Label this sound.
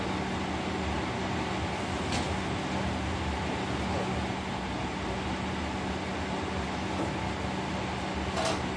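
kitchen exhaust hood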